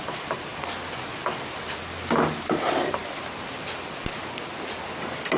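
A metal ladle scooping candil balls in thickened palm-sugar sauce from the pot and tipping them into a serving bowl: scattered light clinks and knocks, with louder clatters about two and a half and five and a half seconds in.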